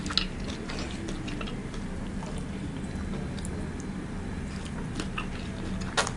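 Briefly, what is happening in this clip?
Close-miked eating: chewing and crunching mouthfuls of pan-fried noodles and vegetables, a steady run of wet, crackly mouth clicks and bites.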